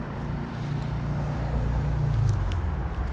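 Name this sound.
engine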